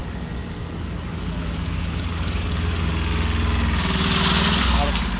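Two small motorbikes coming up the slushy street, their engine hum growing louder as they approach, with a loud rushing hiss as they pass close about three and a half to four and a half seconds in.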